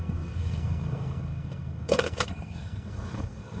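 A steady low hum, with two sharp knocks about two seconds in, a third of a second apart, as someone climbs into the driver's seat of a car.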